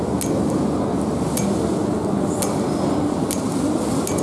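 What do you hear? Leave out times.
Long acrylic fingernails tapping on a painted metal handrail.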